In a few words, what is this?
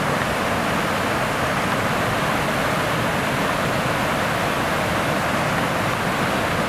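waterfall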